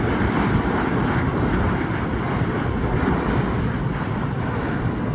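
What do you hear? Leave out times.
Jet engine noise from an Air Canada Boeing 787 airliner landing, loud and steady as it touches down and rolls out along the runway.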